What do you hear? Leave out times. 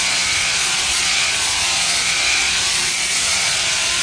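Sheep-shearing machine running steadily, its handpiece on a flexible drive arm clipping through a sheep's fleece with a continuous buzzing whir.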